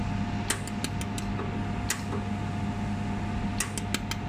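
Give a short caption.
Desktop welding machine humming steadily with its cooling fan running.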